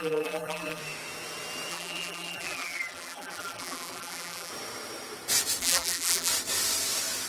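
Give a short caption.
DeWalt 125 mm random orbital sander with a dust-extraction hose running steadily on a wooden chest top.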